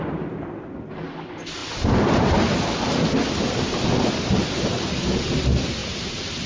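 Rain hiss with a sudden loud crack of thunder about one and a half seconds in, rumbling on in a few swells before easing off.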